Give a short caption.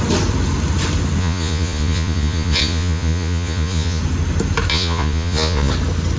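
Busy wok kitchen: a steady low rumble with a few sharp clinks of metal utensils, pans and dishes scattered through it.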